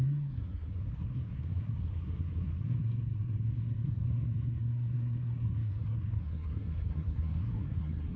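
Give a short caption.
Snowmobile engine running steadily.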